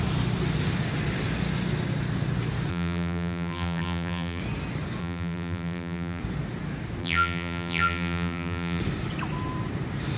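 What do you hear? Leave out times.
Outdoor ambience of distant road traffic, a steady low rumble.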